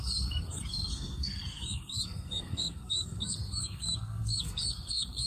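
Turkey poults peeping: a steady series of short, high, rising-and-falling peeps, about four a second.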